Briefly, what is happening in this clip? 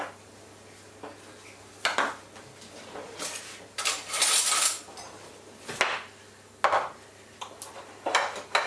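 A metal utensil clinking, knocking and scraping against a saucepan of cooked potatoes as they are mashed and butter is added.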